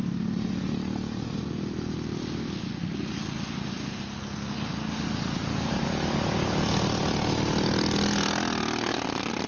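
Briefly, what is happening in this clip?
Racing riding lawn mowers' small engines running as the mowers race around the track.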